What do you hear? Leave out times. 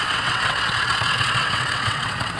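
Sampled Alco six-cylinder diesel engine sound played through the small speaker of an ESU LokSound 5 decoder in a model Alco HH660 locomotive, running under load-dependent Dynamic Sound Control.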